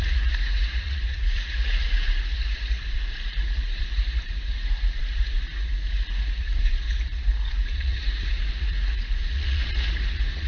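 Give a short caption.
Shallow lagoon water lapping and washing over sand right at the microphone: a steady low rumble under a continuous hissing wash, with no breaks.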